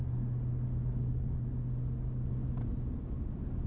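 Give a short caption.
BMW 120i's B48 turbocharged four-cylinder engine running at steady revs: a constant low drone with road noise, holding one pitch throughout.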